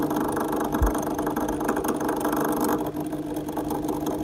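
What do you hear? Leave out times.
Newly fitted electric can motor and gear drive of a Fulgurex 050TQ model steam locomotive running the chassis on a test stand: a steady whir from the motor and the turning wheels and side rods.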